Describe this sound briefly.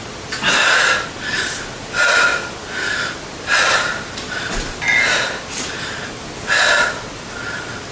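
A woman breathing hard under exertion.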